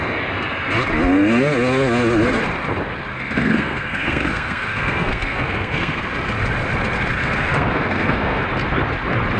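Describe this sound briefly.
KTM 250 EXC Six Days single-cylinder two-stroke engine revving hard on the throttle off-road as heard from on the bike, its pitch swinging rapidly up and down as the rider blips and opens the throttle, with a steady rush of wind and tyre noise underneath.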